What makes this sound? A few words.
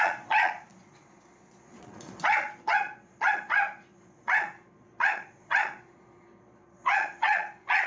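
dog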